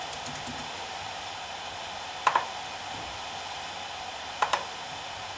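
Seagate BarraCuda ST2000LM015 2.5-inch 2 TB SMR hard drive spinning with a steady whir. Twice, about two seconds apart, its heads seek with a short, sharp double click.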